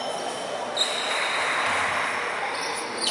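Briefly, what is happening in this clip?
Basketball game play in a large sports hall: a ball being dribbled on the court, with short high squeaks around 4 kHz at intervals.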